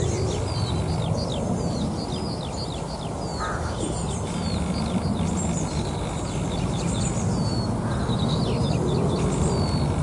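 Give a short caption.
Many small birds chirping and twittering.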